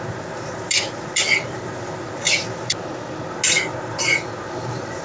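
Metal spatula scraping and clinking against an aluminium kadai as potatoes and brinjal are stir-fried: a series of short, irregular scrapes over a faint steady hiss.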